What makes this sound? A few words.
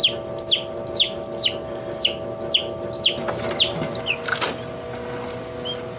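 chick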